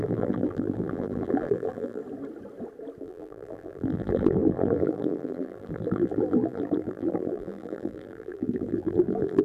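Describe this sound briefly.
Scuba divers breathing through regulators underwater.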